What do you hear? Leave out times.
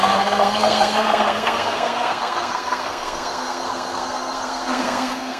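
Davoli Power Blender's high-power motor running on its hot-soup program, churning chunks of pumpkin, carrot, onion and ginger in water.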